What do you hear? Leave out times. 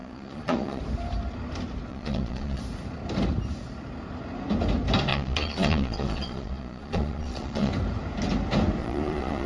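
Mack LR garbage truck with a McNeilus Contender front-loader body running and driving along the street, its engine a steady drone.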